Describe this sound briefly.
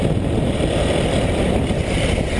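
Racing kart's engine running continuously at speed, heard loud and close from an onboard camera mounted on the kart, mixed with wind and road noise.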